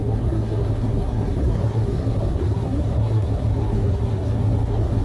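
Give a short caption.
Diesel tanker truck engine idling steadily, a constant low hum.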